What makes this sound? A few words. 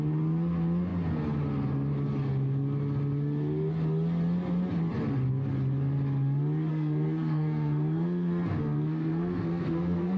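snowmobile engine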